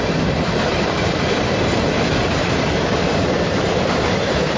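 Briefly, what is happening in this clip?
Loaded freight train of covered hopper cars rolling steadily past, its steel wheels running over the rails and rail joints in a continuous noise.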